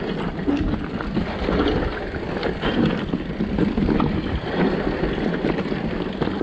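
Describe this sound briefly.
Mountain bike rolling over a rough, stony trail: a steady rush of tyre noise with frequent knocks and rattles as the bike jolts over stones.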